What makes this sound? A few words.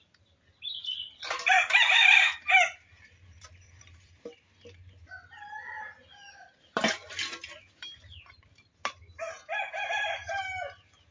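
rooster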